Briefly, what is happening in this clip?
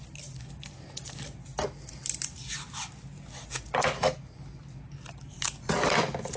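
Kapton tape being pulled off the roll and torn into strips, with small clicks and rustles as it is pressed down over wires on a plastic panel. A few louder knocks and a steady low hum underneath.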